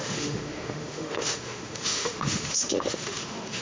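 Silicone pop-it fidget toy being pressed with the fingertips, giving a few short, sharp pops about a second apart, the loudest about two and a half seconds in.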